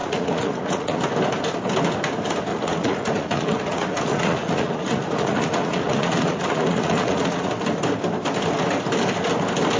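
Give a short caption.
Heavy thunderstorm downpour: a steady loud rush of rain with a dense patter of drops striking close by.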